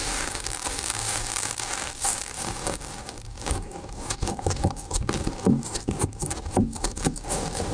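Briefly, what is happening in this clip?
Wet spoolie brush rubbing inside the silicone ear of a 3Dio binaural microphone.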